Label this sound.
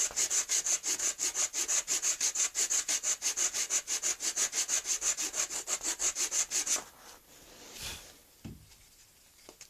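sharpening stick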